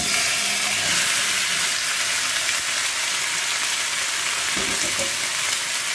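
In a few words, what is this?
frying meat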